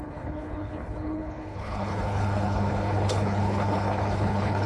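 A steady machine hum that starts up about one and a half seconds in and holds, with a single click partway through.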